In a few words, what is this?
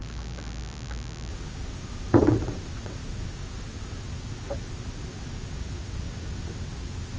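garden hose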